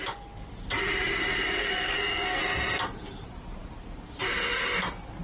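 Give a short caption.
Suzuki GN125's electric starter motor cranking its single-cylinder engine in repeated presses.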